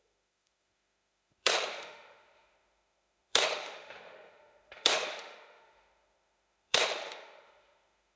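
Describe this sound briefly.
Six pistol shots at an uneven pace.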